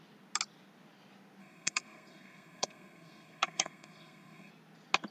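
Computer mouse clicking: about seven short sharp clicks, twice in quick pairs, against near silence.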